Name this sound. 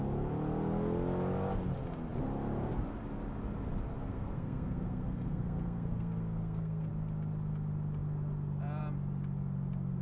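car engine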